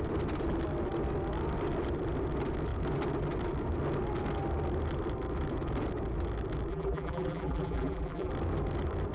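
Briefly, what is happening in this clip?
Car driving over cobblestone paving: a loud, steady rumble of tyres on the stones mixed with engine noise, heard from inside the car.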